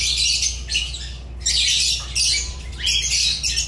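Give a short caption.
Fischer's lovebirds (Agapornis fischeri) chattering and squawking in rapid, shrill, near-continuous bursts.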